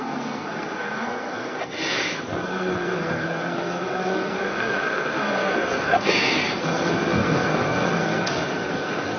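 A man's breath blowing a large soap bubble from dish-soap film held in his hands: a quick breath in, then a long, steady, quiet blow, broken by another quick breath about six seconds in.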